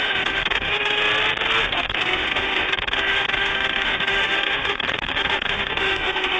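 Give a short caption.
Sportbike engine running hard on a racetrack, heard on board over steady rushing noise. The engine note climbs and falls as the bike accelerates and brakes, with a few brief steps where it shifts gear.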